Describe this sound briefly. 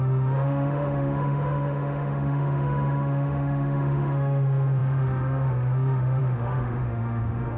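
Peugeot 106 competition car's engine running hard under acceleration, heard from inside the cabin.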